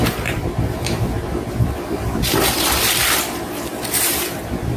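Rustling and handling of cardboard firework boxes and a plastic-shrink-wrapped pack as they are moved about in a carton, with a few short crinkly rustles, the clearest about two and a half seconds in and again near four seconds.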